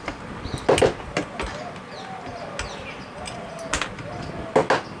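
A few sharp clicks and knocks, the loudest about half a second in and more near the end, as a capacitor is desoldered and pulled from a TV circuit board with a soldering iron.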